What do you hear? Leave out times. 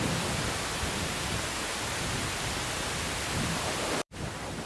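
Steady noise of waves washing against a concrete tetrapod breakwater, with wind gusting on the microphone.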